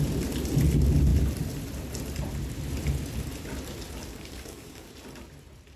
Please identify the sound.
Sound effects > Natural elements and explosions
THUN-Samsung Galaxy Smartphone, CU Rolls, Rumbles Nicholas Judy TDC
Thunder rolls and rumbles.
Phone-recording, roll, rumble, thunder